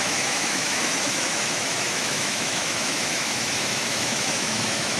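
Water falling and splashing over wet concrete steps: a steady, even rush.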